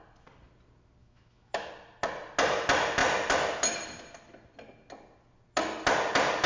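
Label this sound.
hammer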